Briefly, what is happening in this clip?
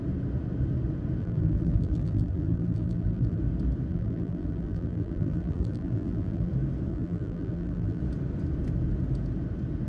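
Steady low rumble of a motor vehicle travelling on the road.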